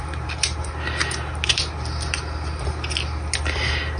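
Small cardstock triangles being picked up and set down on a card by hand: light paper handling with a few short sharp clicks, the loudest a little under two seconds in, over a faint steady low hum.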